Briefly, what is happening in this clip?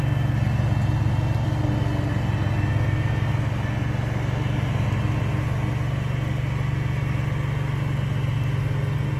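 SPIDER ILD02 remote-controlled slope mower running steadily as it cuts tall, overgrown grass, its engine holding an even drone throughout.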